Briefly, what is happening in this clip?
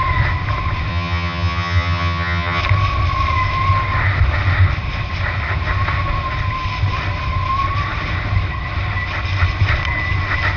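Kiteboard planing across choppy sea water, with wind buffeting the microphone and water rushing and splashing along the board.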